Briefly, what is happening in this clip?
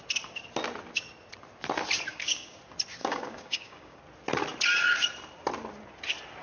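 A long hard-court tennis rally.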